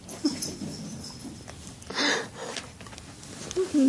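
A short breathy wheeze from one of the pets about two seconds in, among a few small clicks and brief low sounds.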